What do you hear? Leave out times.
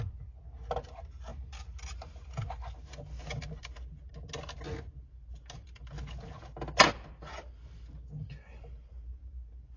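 Plastic clicks, taps and knocks from the fuel pump module being handled and lifted out of the fuel tank.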